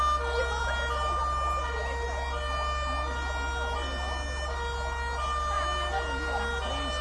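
Fire truck's two-tone hi-lo siren, switching back and forth between two notes about once a second over a steady low rumble.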